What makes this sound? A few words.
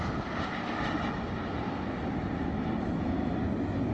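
jet aircraft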